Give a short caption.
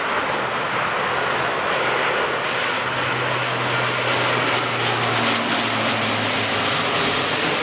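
De Havilland Canada Dash 8-400 turboprop airliner passing low overhead on landing approach: a loud, steady rushing drone from its two engines and propellers.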